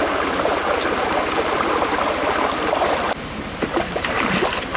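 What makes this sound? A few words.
stream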